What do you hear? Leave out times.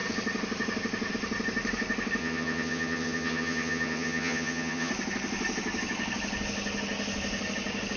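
An engine running steadily at idle.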